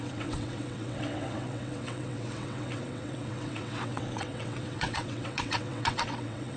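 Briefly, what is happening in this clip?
Scattered light clicks and knocks of an Eli Terry wooden clock movement being handled and taken apart, its wooden plates, wheels and pegs tapping against each other in short clusters.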